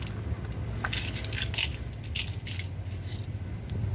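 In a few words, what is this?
gravel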